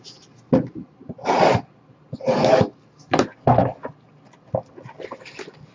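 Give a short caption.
Gloved hands opening a trading-card box and pulling out its packs: cardboard and wrapping rustling, crinkling and tearing in short, separate bursts.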